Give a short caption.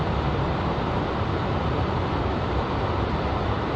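Swiss S-Bahn commuter train running, heard from inside the carriage: a steady rumble of wheels on rail and running gear, with a faint low hum.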